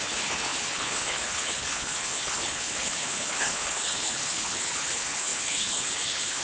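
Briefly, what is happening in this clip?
Steady street noise heard from a bicycle riding beside busy traffic: an even hiss of passing vehicles and wind, with no distinct events.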